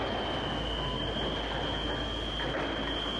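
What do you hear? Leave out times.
Construction-site noise: a steady high-pitched whine over a rumble of machinery and wind, with a few swells of broader noise.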